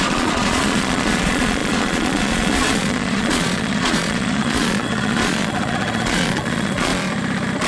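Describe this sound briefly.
A minibike's small single-cylinder engine running loudly and being revved.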